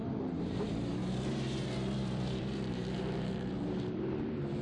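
Side-by-side UTV race engines running hard around a dirt short course. Their pitch dips and climbs again about half a second in, then holds at high revs.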